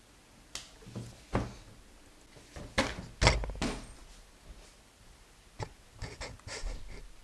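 Irregular knocks and thumps, about a dozen, the loudest about one and three seconds in.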